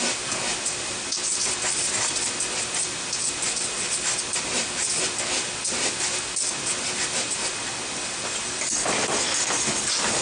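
An eraser tip rubbing lightly on drawing paper in short, faint, scratchy strokes at irregular intervals, lifting highlights out of charcoal-shaded hair. A few louder rubs and knocks come near the end.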